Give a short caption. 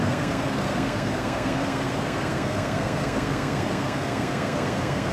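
SKP PR 5000 VG industrial marquee washing machine running.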